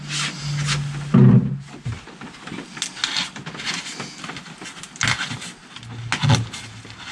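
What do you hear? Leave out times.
A string of knocks, clicks and clatters from plastic oil bottles being handled while topping up a motorcycle engine with oil.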